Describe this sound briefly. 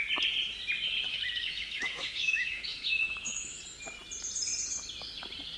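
Forest birds singing in a busy chorus, with footsteps crunching steadily along the trail.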